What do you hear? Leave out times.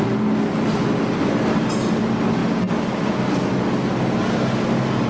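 NASCAR Nationwide Series Dodge Challenger stock car's V8 engine idling steadily at an even pitch.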